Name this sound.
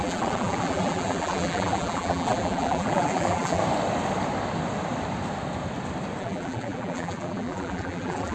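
traffic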